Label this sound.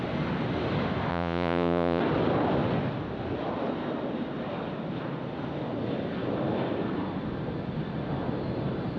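jet airliner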